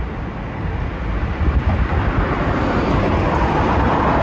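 A car approaching on the road: its tyre and engine noise grows steadily louder toward the end.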